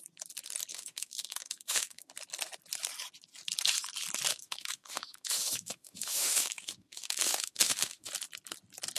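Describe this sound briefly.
Plastic wrapping on a sealed trading-card box being torn and crinkled off by hand, in many short, irregular crackling bursts.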